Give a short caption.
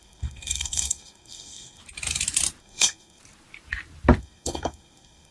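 Scissors trimming the tails of a ribbon: several sharp snips at uneven intervals.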